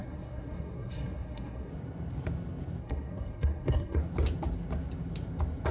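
Metal fork stabbing raw pork in a bowl of marinade to tenderize it. From about halfway through come irregular sharp taps and clicks of the fork on the meat and the bowl, a few a second.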